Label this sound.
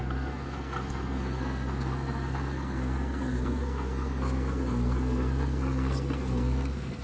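bulldozer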